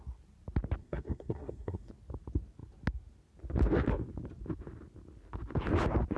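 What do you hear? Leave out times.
Close-up handling noise of fingers and a small flathead screwdriver working at a filing cabinet lock against the phone: a run of small clicks and taps.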